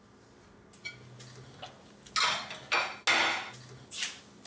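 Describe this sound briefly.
Dishes and cutlery knocking and clattering as they are handled at a kitchen sink, in scattered sharp clinks.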